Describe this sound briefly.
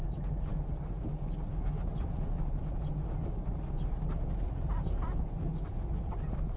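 Newborn puppies suckling at their mother.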